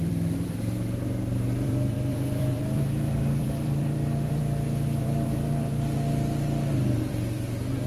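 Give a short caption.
Outboard motor pushing a small aluminium boat up whitewater rapids.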